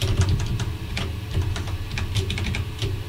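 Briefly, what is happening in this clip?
Computer keyboard typing: irregular quick keystrokes.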